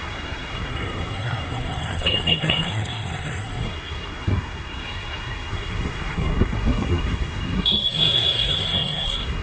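Steady low rumble of a distant Bombardier Dash 8 Q400 turboprop's engines and propellers running on the runway, swelling in places. A brief high-pitched tone sounds about seven and a half seconds in.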